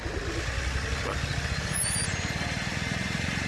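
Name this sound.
rumble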